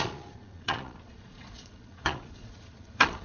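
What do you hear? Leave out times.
Spatula scraping and pushing beaten eggs around a nonstick frying pan as they scramble: four sharp strokes, the last the loudest.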